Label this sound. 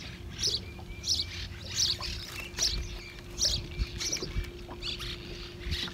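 bird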